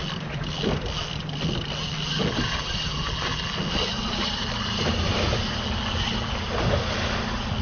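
Boat's outboard engine running at low speed under wind and water noise, its note stepping up slightly about halfway through as the boat is used to pull a big fish off a wreck.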